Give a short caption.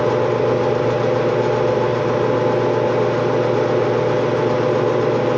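Metal lathe running steadily, its spindle turning a hardened steel axle while a carbide insert cuts the old splines down. The lathe gives an even, unbroken machine hum.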